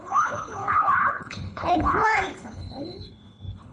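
A young child talking in short high-pitched phrases, falling quiet for the last second or so.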